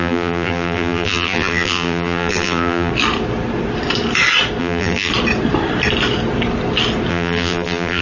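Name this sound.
fork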